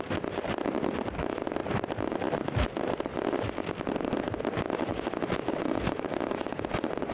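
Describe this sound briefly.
A ground-fired fireworks display: rows of fountains and low aerial bursts firing without pause. It makes a dense, continuous crackling, broken by frequent sharp bangs.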